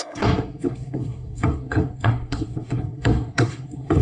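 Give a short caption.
A wooden spoon clicking and scraping against a ceramic bowl while raw beef is mixed with seasoning, in runs of quick, uneven taps over a steady kitchen hum.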